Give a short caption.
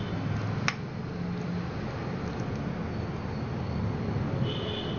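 Steady low background rumble and hiss.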